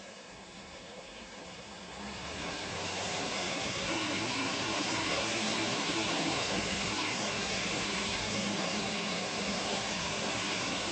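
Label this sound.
pickup truck engine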